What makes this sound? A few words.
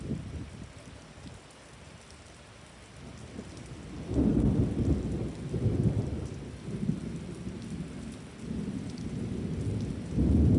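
thunderstorm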